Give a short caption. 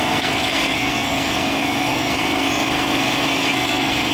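Machinery of a hanging-basket frying production line running with a steady mechanical hum.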